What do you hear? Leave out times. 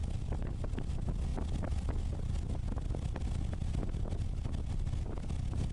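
Motorcycle engine running at a steady cruising speed with a constant low note, mixed with wind rushing over the microphone.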